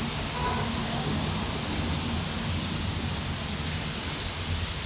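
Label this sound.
spray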